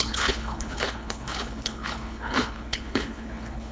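People chewing food close to the microphone: irregular, crisp wet clicks and light crunches of chewing. A faint steady hum sits underneath.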